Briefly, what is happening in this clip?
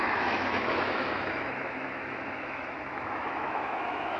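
Road traffic passing close by on a paved highway, a loud rush of engines and tyres.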